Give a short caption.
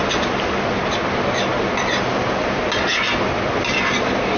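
Steel spoon clinking and scraping against a stainless steel thali as it stirs and scoops chickpea curry.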